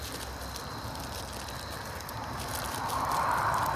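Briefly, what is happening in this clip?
Clear plastic bag crinkling and rustling as it is twisted and squeezed around packed cut grass, pressing the air out so the grass can ferment into silage.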